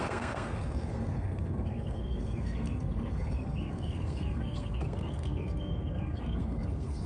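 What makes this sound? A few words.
stream, bird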